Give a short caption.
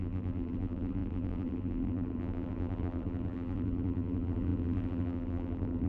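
Motorcycle engine running at a steady cruise under wind and road noise.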